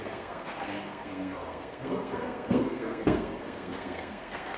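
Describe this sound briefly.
Slide projector advancing to the next slide.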